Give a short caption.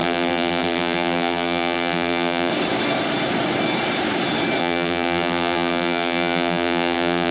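Boeing B-17 Flying Fortress's four Wright R-1820 Cyclone radial piston engines running as the bomber starts to taxi.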